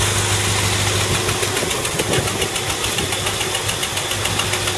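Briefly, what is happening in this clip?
1983 Honda Civic wagon's four-cylinder engine idling steadily, heard at the exhaust tailpipe as a low, even hum.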